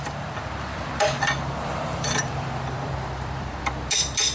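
Hammer striking a 2-inch chisel, chopping out a notch in a pressure-treated yellow pine beam: sharp metallic taps, two about a second in, another around halfway, then a quick run of four near the end.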